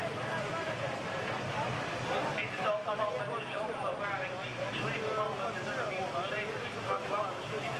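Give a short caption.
A pack of F1 stock cars running their V8 engines together as they roll round in formation for a restart, with a voice talking over them the whole time.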